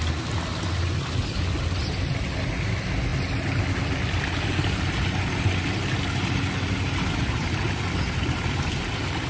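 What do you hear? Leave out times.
Water pouring steadily from metal spouts of a public spring into a stone trough, a constant splashing hiss.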